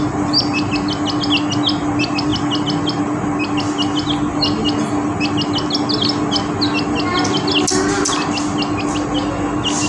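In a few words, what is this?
chick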